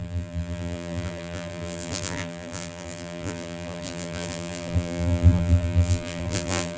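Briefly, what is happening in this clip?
Small plastic and metal clicks and taps from a smartphone's frame, display and tweezers being handled during disassembly.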